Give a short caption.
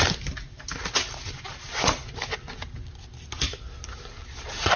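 A foil Pokémon TCG booster pack being torn open.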